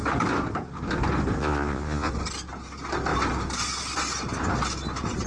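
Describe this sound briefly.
Caterpillar tracked excavator's diesel engine running steadily under load, with many irregular knocks and clatters as rocks scrape and tumble against the steel bucket while it digs and sorts stone.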